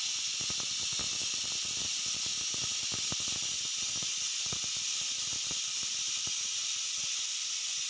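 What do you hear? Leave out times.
Aluminium pressure cooker on a gas stove venting steam through its weight valve in a continuous loud hissing whistle with a steady high tone.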